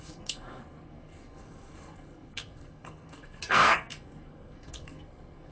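A pet dog barks once, short and sharp, a little past the middle, fussing while its owner eats. A few faint clicks sound around it.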